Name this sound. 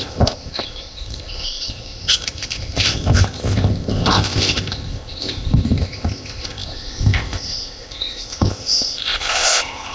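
spray bottle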